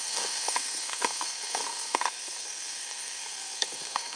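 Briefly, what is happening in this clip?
Beech mushrooms sizzling in hot oil in a stainless steel sauté pan, with a utensil knocking and scraping against the pan as they are stirred.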